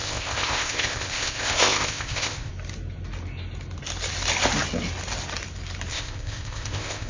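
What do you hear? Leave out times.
Packaging crinkling and rustling as a gift is unwrapped by hand, in an uneven run of crackles.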